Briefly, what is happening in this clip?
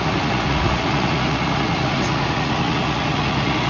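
Diesel engine of heavy earthmoving machinery running steadily.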